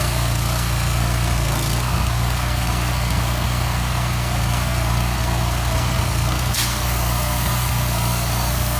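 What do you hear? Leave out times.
An engine idling steadily with an even low hum, on the storage-container delivery truck.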